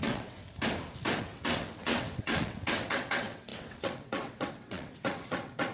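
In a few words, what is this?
knocking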